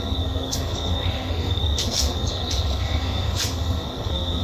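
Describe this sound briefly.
Scattered light ticks.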